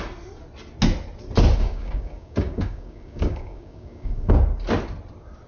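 Newly installed black privacy lever door handle being pressed down and released several times, its latch clicking and knocking. The sound is a series of sharp clicks and knocks, the two loudest about three seconds apart.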